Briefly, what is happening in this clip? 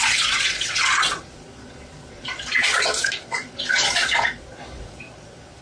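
Liquid lime gelatin poured from a glass pitcher into a glass dish: a faint splashing pour that comes in several stretches with short pauses between them.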